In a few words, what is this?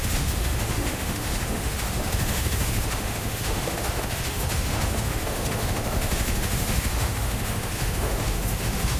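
gunfire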